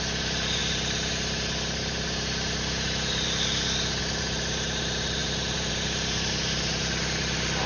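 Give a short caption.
3M Accuspray gravity-feed spray gun hissing as compressed air at about 35 psi atomises gelcoat, over a steady low machine hum.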